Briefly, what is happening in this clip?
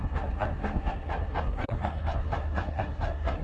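Steam-hauled passenger train rolling past and away, its wheels clicking rapidly over the rail joints with a steady high whine above, the whole sound fading slowly.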